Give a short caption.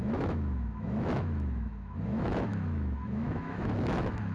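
Cadillac Seville STS's 4.6-litre Northstar V8 running with its rear mufflers removed, so only the catalytic converter and middle muffler are left in the exhaust.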